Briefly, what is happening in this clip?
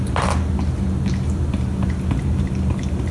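A dog chewing a plush squeaky toy.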